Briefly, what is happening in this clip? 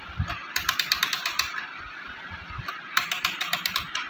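Winding key turning the mainspring arbor of an old brass pendulum wall-clock movement.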